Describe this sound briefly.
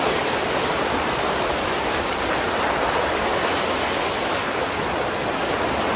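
Surf washing onto a sandy beach.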